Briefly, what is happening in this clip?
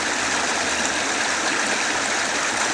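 Shallow river flowing over stones and gravel: a steady wash of water.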